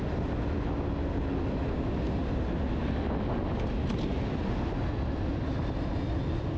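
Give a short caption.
Train running alongside, heard over a steady, continuous low rumble of wind and travel noise from riding next to it.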